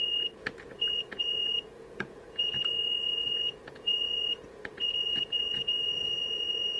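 A multimeter's continuity beeper sounds one steady high tone in short, irregular beeps as the probe tips touch and slip on ground points on a circuit board. From about five and a half seconds in it holds one long unbroken beep: the probes have found a solid connection to ground.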